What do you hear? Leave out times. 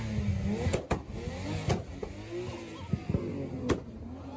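Nissan 300ZX turbocharged V6 being revved repeatedly in short blips, its turbo fluttering as the throttle snaps shut.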